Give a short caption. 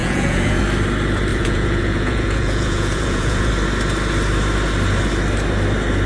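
A heavy wrecker tow truck's diesel engine runs steadily.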